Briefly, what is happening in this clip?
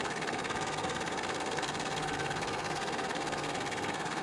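Steady recording noise: an even hiss with a constant high-pitched whine and no separate events, typical of an old camcorder home video.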